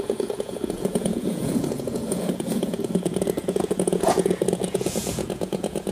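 Two plastic fidget spinners stacked one on the other, spinning on a wooden tabletop: a faint, fast, even rattle as the spinning pair rubs and skitters across the wood.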